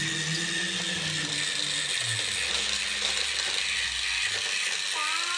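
Motorized Thomas TrackMaster toy engine running along plastic track, its small electric motor and gears going steadily.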